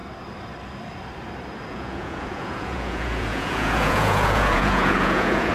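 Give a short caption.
Freight train of oil tank wagons passing over a level crossing.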